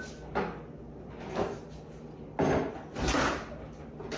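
Kitchen cupboard doors and drawers opening and closing as items are fetched, a series of separate knocks and thuds about a second apart, the sharpest about two and a half seconds in.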